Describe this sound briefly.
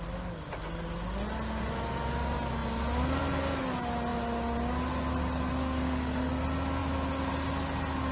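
Same Audax 220 tractor's six-cylinder diesel engine running steadily under load while driving a Maschio Aquila power harrow through the soil.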